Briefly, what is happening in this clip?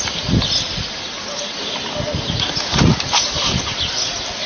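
Outdoor ambience with birds chirping and scattered knocks and bumps.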